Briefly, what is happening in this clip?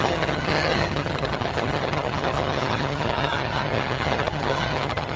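Wind buffeting the microphone in a steady rush, with indistinct voices of people on deck underneath.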